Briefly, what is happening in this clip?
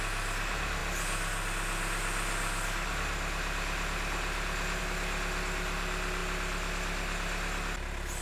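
Engine of the vehicle carrying the camera, running loud and steady as it drives.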